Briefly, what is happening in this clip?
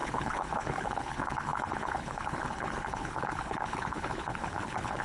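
Chicken gravy simmering in a pot, bubbling and popping with a steady stream of small pops.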